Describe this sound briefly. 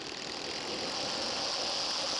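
Motorcycle at speed on a race track, heard from a camera mounted on the bike: the engine runs under load beneath a heavy rush of wind.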